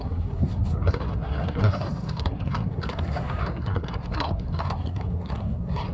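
Dog chewing hand-fed food: faint, irregular crunches.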